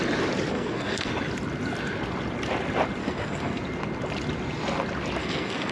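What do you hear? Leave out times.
Steady wind and sea noise on the microphone, with a few sharp clicks from the rod and reel being handled.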